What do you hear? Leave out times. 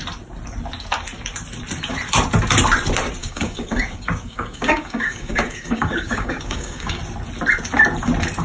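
Ducks giving short, soft quacks and murmurs, with scratchy rustling and pecking in wood shavings.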